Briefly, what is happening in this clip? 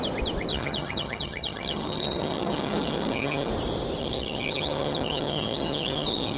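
Birds chirping and calling in many short, high glides over a steady rushing background noise.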